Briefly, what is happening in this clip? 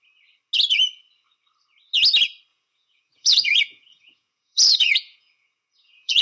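Red-eyed vireo singing, played from a field-guide recording.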